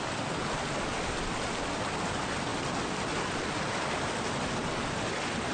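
Whitewater rapids rushing, a steady, unbroken noise of churning river water.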